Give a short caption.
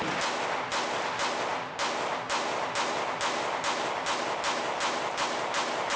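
SIG P365 X-Macro pistol firing.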